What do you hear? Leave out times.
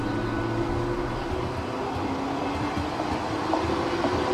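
Roslagsbanan X10p electric commuter train pulling away from a stop.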